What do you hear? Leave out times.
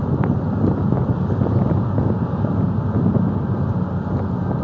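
Wind buffeting the microphone over the steady low drone of a boat's engine running underway.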